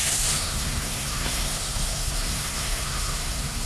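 Food sizzling in hot oil in a kadai on a stove: a sharp, loud burst of sizzle as it starts, then a steady sizzle.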